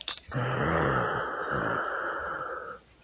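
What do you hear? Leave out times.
A few light clicks.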